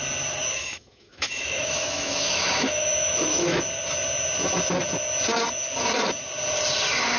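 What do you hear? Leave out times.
Hand-held turning tool scraping and cutting a spinning brass bar on a lathe, in repeated short bursts over the lathe's steady motor hum.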